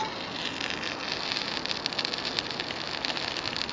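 Sausages and batter sizzling in hot oil in a small aluminium camping pot on a canister gas stove: a steady hiss full of rapid little pops and crackles.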